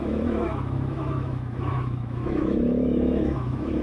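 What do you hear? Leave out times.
KTM 500 EXC single-cylinder four-stroke enduro bike being ridden.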